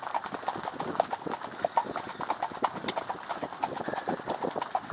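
Hooves of a pair of harnessed chestnut horses clip-clopping on a dirt-and-gravel track, an irregular run of many overlapping hoofbeats.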